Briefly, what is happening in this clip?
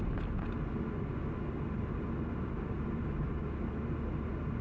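Car driving on a mountain road, heard from inside the cabin: steady low road and engine rumble.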